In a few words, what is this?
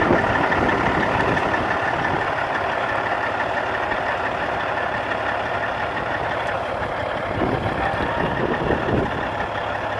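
diesel engine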